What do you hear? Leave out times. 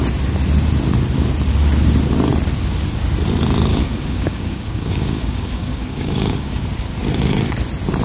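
Domestic cat purring quietly and continuously, the purr swelling and fading in a slow, even rhythm with each breath in and out.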